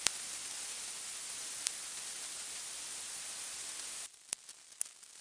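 A steady hiss, even and strongest in the high range, that cuts off suddenly about four seconds in. A few faint clicks follow.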